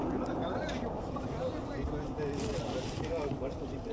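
Outdoor background rumble with faint voices, and a couple of light knocks as hands go into a cardboard box of hats.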